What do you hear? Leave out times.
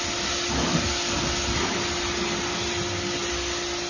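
High-pressure car-wash spray wand blasting water onto a car, a steady hiss with a steady hum underneath.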